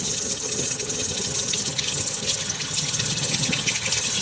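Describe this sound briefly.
Tap water running steadily into a stainless steel sink and splashing over hands and small squid being rinsed and cleaned under the stream.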